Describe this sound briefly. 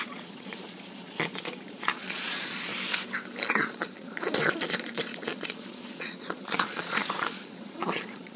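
A long-haired cat eating chunky wet cat food from a plate, with irregular wet smacks and clicks of chewing and licking. A steady low hum runs underneath.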